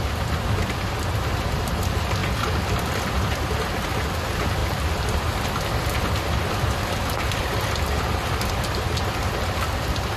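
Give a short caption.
Steady rain falling, with scattered sharp ticks of drops landing close by.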